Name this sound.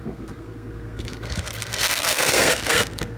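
rustling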